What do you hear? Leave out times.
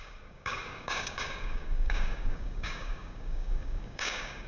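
Shotguns firing at driven duck: about a dozen shots at irregular intervals, some close and loud, others fainter and further off, each with a short echo.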